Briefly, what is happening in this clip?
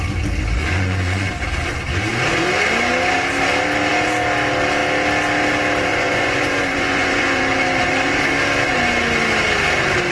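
Drag-racing Ford Pinto's engine heard from inside the caged cabin: a heavy low rumble.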